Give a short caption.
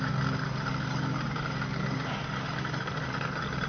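Small DC motors of a homemade toy car whirring steadily as it rolls across concrete on circular saw-blade wheels, with a steady low hum and a higher whine, growing a little quieter.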